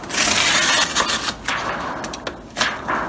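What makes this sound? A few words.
utility knife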